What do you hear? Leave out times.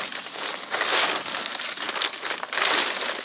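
Snow crunching and rustling in irregular bursts, with several sharper crunches, as someone moves about and clears snow on a snow-covered tractor. No engine is running.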